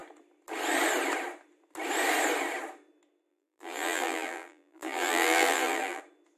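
Electric food processor pulsed six times in bursts of about a second each, with short gaps, coarsely chopping onion, tomato, ginger and green chilli rather than grinding them to a paste.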